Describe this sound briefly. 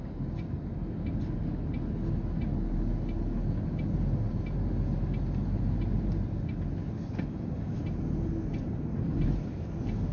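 Heavy truck driving, heard from inside the cab: a steady deep engine and road rumble.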